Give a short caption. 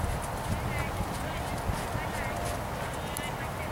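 Horse trotting on sand arena footing: soft, muffled hoofbeats over a steady low rumble, with short high chirps now and then.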